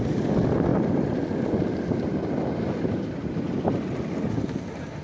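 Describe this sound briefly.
Motorcycle being ridden over a rough gravel track.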